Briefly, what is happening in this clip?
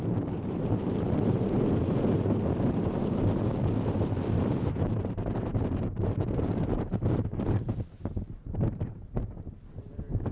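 Wind buffeting the microphone, a dense steady rush with a low hum underneath.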